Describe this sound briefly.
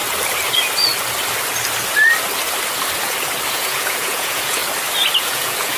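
Young canary chirping.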